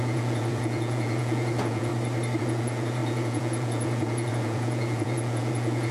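1985 Kenmore 60 Series top-loading washer running with a loud, steady motor hum.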